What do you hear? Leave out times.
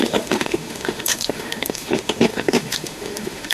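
Wet, sticky eating sounds of a thick paste scooped up by hand and eaten: lip smacks and chewing with many sharp, irregular clicks.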